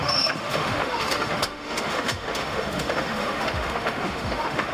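An engine running at idle amid busy street noise, with scattered clicks and knocks throughout and a brief lull about one and a half seconds in.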